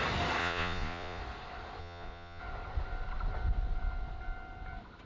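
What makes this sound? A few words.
train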